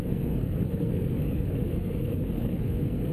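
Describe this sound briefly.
Steady cabin noise of a jet airliner on approach: the low, even rumble of the engines and rushing air heard from inside the passenger cabin, with a faint steady hum.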